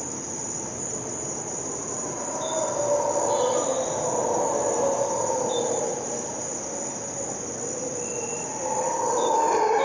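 Dawn rainforest chorus: howler monkeys roaring in the distance, swelling much louder about nine and a half seconds in, over a steady high-pitched insect trill.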